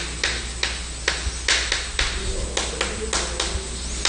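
Chalk tapping and scratching on a chalkboard while writing: a string of short, sharp ticks at an uneven pace, about three or four a second, over a faint steady hum.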